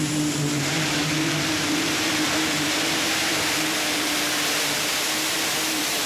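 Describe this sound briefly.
Twin engines of an unlimited-class pulling tractor running flat out through a pull.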